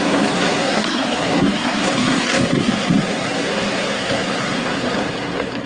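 Steady hum of an idling car over outdoor background noise, with a few faint knocks and clicks from the handheld camera being moved.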